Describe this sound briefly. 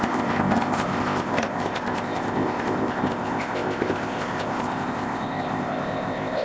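Large crawler bulldozer running under load, its steel tracks clanking and squealing as it drives over and crushes a minivan.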